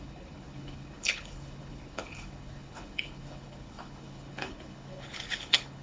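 Close-miked mouth sounds of eating french fries: faint wet smacks and chewing clicks about once a second, with a sharper click near the end.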